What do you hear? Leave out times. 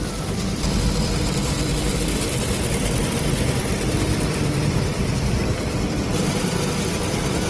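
Motorised treadmill belt running steadily under a motorised Lego Technic 42098 car transporter that drives against it, making a continuous mechanical whir of electric motors, belt and plastic gearing.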